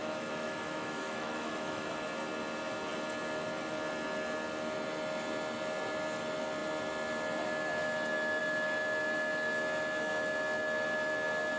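Jet engines of an Airbus A320 (IAE V2527-A5 turbofans), heard from a window seat inside the cabin: a steady whine with several held tones. About seven and a half seconds in it grows slightly louder as a higher tone comes up.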